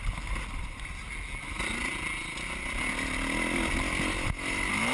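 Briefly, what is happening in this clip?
Dirt bike engine revving up and down through the gears under hard acceleration.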